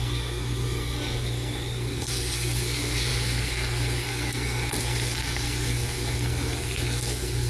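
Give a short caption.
Raw shrimp frying in olive oil in a nonstick skillet.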